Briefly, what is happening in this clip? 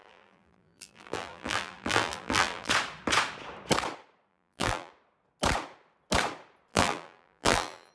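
Semi-automatic pistol shots in rapid strings, about thirty in all.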